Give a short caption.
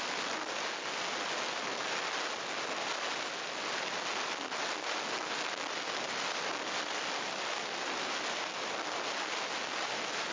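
Wind noise on a hang glider's camera microphone in flight, heard through a fast-forwarded stretch.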